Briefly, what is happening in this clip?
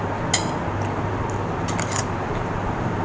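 Cutlery clinking against plates during a meal: a few separate sharp clinks.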